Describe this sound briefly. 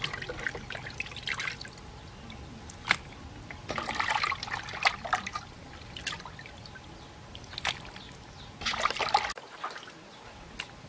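Raw meat being washed by hand in a metal basin of water: irregular sloshing and trickling as the pieces are rubbed and lifted out, with a few sharp knocks against the basin.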